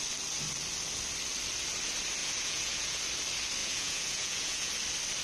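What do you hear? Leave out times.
Mutton in a spiced yogurt masala sizzling on a tawa over a high flame, a steady hiss as the yogurt's water cooks off.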